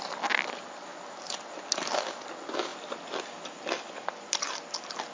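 A person biting and chewing crispy fried pork close to the microphone: irregular crunches and crackles as the crust breaks.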